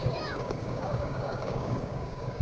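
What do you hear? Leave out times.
Dog sled runners gliding over packed snow with a steady hiss, while spectators along the street shout and cheer.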